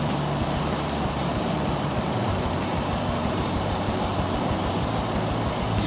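Treadmill running steadily at about 10 km/h, its motor and belt making an even mechanical noise with a fast low pulsing, while a Lego Technic 8256 go-kart's wheels roll on the moving belt.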